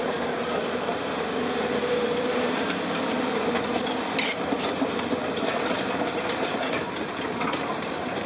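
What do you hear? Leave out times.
Caterpillar crawler excavators working on a demolition: diesel engines running steadily under a dense clatter of metal and breaking concrete, with a few sharp, louder knocks.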